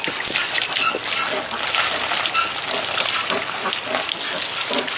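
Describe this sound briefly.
A garden hose sprays a steady jet of water onto a bear's paw and fur through the cage bars, a continuous hissing splatter.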